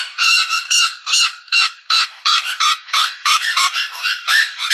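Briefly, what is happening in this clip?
Red-legged seriema calling.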